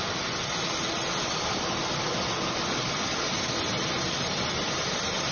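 Steady, even rushing noise of storm wind and heavy sea aboard a container ship ploughing through large waves, with no separate wave impacts standing out.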